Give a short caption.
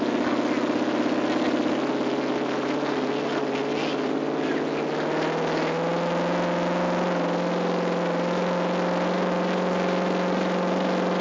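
Monster truck's engine running loudly under the passenger cab.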